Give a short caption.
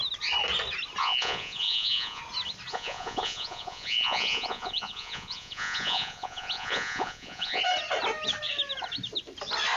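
Newly hatched chicks peeping, many short high chirps overlapping, with a mother hen's lower clucks among them.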